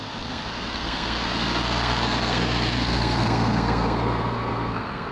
Sound effects > Vehicles
tampere car15
automobile, vehicle